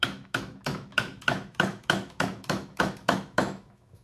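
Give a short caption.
A wooden club strikes the spine of a small fixed-blade knife, driving it through a log to split it.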